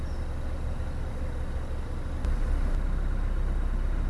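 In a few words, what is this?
boat engine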